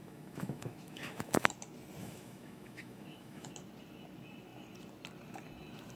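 A quick cluster of computer mouse clicks and light taps, loudest about a second in, then a few scattered soft ticks.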